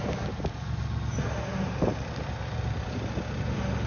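Dodge Ram 2500's gasoline Magnum engine idling steadily, a low hum, as the truck creeps backward up onto a trailer, with a couple of faint knocks.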